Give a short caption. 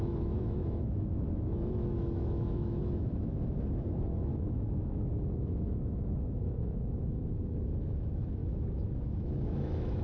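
Off-road race car's engine driven hard on a dirt track, its pitch climbing and dropping again and again with throttle and gear changes and short lifts off the throttle. A heavy low rumble of wind and rough ground runs underneath.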